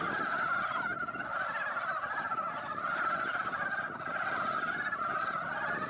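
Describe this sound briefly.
A dense breeding chorus of Korean brown frogs (mountain frogs) calling in a pond: many overlapping croaking calls with no break.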